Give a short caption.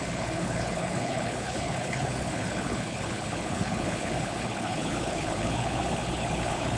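Kubota L1-285 tractor's diesel engine running steadily while pulling a heavy load of timber.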